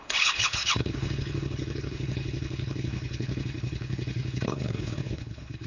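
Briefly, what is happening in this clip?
Yamaha Tracer 7's 689 cc parallel-twin breathing through a MIVV Speed Edge full exhaust.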